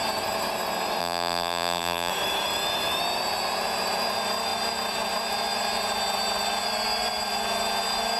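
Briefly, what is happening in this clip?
Quadcopter's brushless motors and propellers whining steadily in flight, heard close up from the craft's own camera, several tones whose pitch drifts slightly up and down as the throttle changes.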